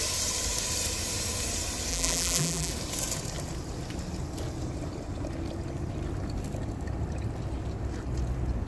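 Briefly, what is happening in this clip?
Water poured from a kettle into a pot of frying chicken over a wood fire.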